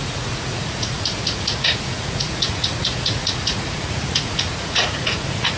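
A run of faint light clicks, about four a second, starting about a second in, from hand tools (screwdriver and pliers) working at the circuit-breaker terminals in an electrical panel.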